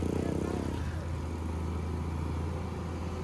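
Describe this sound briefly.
Diesel engine of a Niigata NFB6C asphalt paver running steadily at work.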